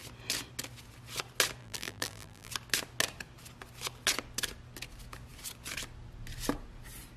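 A tarot deck shuffled by hand: a run of soft, irregular card snaps and flicks.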